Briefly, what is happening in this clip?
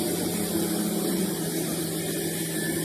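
Steady low drone of held tones that shift in pitch now and then, with a haze of noise behind it.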